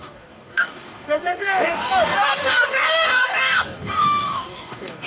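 Spectators shouting and cheering at a youth baseball game, many voices at once, starting about a second in and swelling again near the end. Just before the shouting there is a single sharp knock as the pitch reaches the plate.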